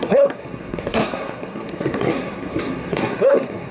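Distant aerial fireworks bursting: several sharp bangs about a second apart. Two short, high yelps, the loudest sounds, come near the start and near the end.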